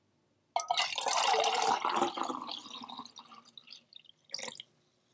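Homemade mead splashing in a glass jar. It starts suddenly about half a second in and is strongest for a couple of seconds before trailing off, with a short second splash about four and a half seconds in.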